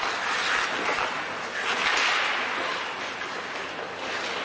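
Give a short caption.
Rink sound of an ice hockey game in play.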